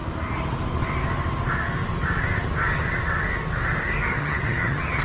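A crow cawing over and over, about seven or eight short caws at roughly two a second, starting about one and a half seconds in.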